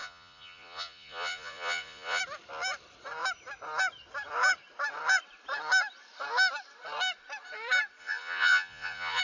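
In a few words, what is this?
goose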